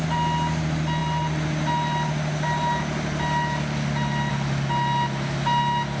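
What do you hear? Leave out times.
John Deere 400D articulated haul truck's Mercedes-Benz six-cylinder turbo diesel running as the truck drives.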